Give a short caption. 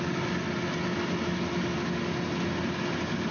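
Kubota DC-108X combine harvester running steadily as it cuts rice: a constant diesel engine drone at an even pitch.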